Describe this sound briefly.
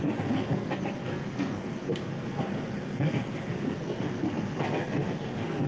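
Passenger train running, heard from inside the carriage: a steady low rumble with irregular short knocks and rattles.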